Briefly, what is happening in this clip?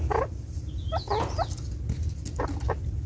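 Natal spurfowl pecking food from a plastic bottle feeder: bursts of rapid light taps, several clusters in a row with pauses between them, over a low steady rumble.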